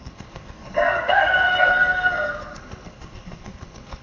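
A rooster crowing once: a single call of about a second and a half, starting sharply and tailing off.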